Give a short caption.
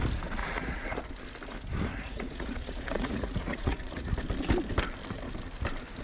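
Mountain bike riding down a dirt and rock trail: a steady rumble of the tyres and bike, with many short clicks and rattles and a few brief falling squeals.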